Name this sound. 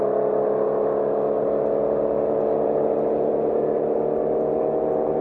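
car engine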